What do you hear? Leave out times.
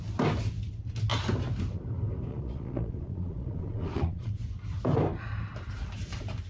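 A cardboard box being opened and unpacked by hand: irregular knocks and taps of the box and lid, with rustling of the packaging.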